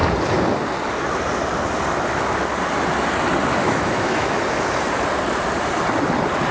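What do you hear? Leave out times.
Small sea waves breaking right at the waterline and washing up over sand and shell grit: a steady rush of surf.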